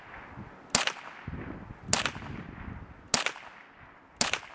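ISSC MSR MK-22 semi-automatic .22LR rifle firing four single shots, evenly spaced a little over a second apart, each with a short echo trailing after it.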